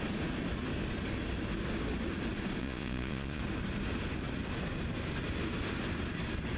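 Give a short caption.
Freight train's cars rolling past at steady speed: a continuous, even rumble of steel wheels on the rails.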